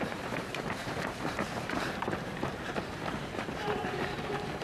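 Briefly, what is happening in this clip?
Footsteps of many runners in a half marathon hitting asphalt, a continuous patter of quick strikes as a pack passes close by, with voices in the background.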